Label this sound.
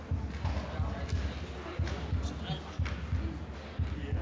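thumping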